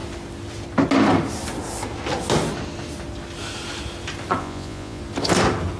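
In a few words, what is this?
knocks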